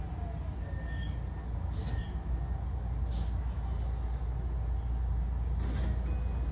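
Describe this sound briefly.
Running sound inside a JR West 207 series 2000 subseries motor car with a Toshiba IGBT VVVF inverter, slowing on the approach to a station: a steady low rumble of wheels and motors with a faint falling whine.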